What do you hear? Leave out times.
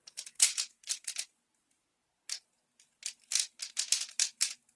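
A 3x3 speed cube being turned fast by hand: quick runs of plastic clicks and clacks from the turning layers.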